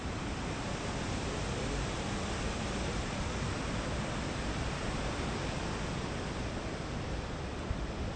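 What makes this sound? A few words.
rushing noise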